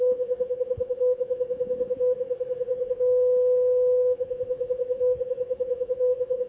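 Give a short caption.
A VLF time-signal transmission on 25 kHz, which the uploader tentatively takes for RJH-86, received on a shortwave/VLF software radio in CW mode and heard as a steady beat tone of about 500 Hz. The tone is keyed in rapid short pulses.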